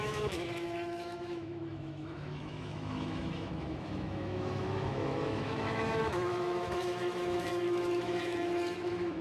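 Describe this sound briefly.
Racing car engines at full throttle, several cars passing one after another: each note climbs in pitch, drops at a gear change and climbs again.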